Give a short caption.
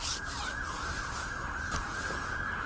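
Emergency vehicle siren: a slow wail that rises, holds and falls.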